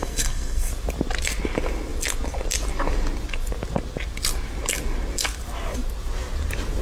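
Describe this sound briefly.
Close-miked eating of a soft layered crepe cake: a run of sharp, irregular mouth clicks and smacks while chewing, with a fork cutting through the cake's layers.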